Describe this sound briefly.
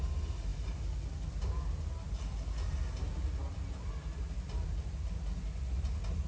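Steady, loud rushing of water pouring from an overhead rain effect onto a pool, heavy in low rumble, under the scattered chatter of a large seated crowd.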